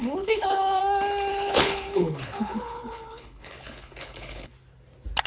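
A long drawn-out vocal sound that rises, holds one note for about a second and a half and slides down, followed by a few shorter calls, over a faint steady hum; a single sharp knock near the end.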